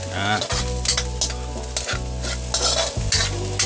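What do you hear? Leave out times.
Minced garlic sizzling in hot oil in a metal wok, stirred and scraped with a metal ladle that clinks sharply and often against the pan, over a low hum. The garlic is being sautéed until fragrant.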